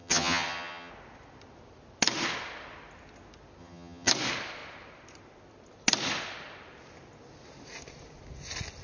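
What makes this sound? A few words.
pistol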